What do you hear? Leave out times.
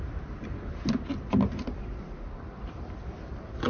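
Sharp knocks of a skinned squirrel and a knife against a pickup's tailgate as the carcass is laid down and cut.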